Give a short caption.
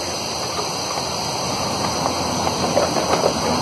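Plastic screw caps being handled and screwed onto plastic water jugs.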